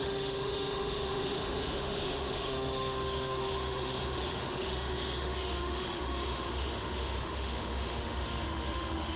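Schweizer 269C-1 helicopter's four-cylinder piston engine and rotor drivetrain running during shutdown, with a steady whine that slowly falls in pitch as the rotor system winds down after the clutch is disengaged.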